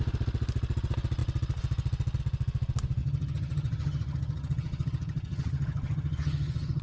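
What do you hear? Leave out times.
ATV engine idling steadily, with a few scattered knocks and clatters from handling gear.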